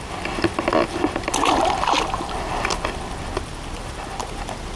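Water splashing and sloshing close by, a cluster of short splashes and clicks over the first three seconds, then quiet river background.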